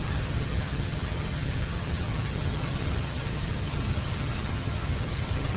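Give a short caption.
Steady rush of falling water: an indoor rainforest exhibit's artificial waterfall pouring hard during a simulated rainstorm, with a low rumble underneath.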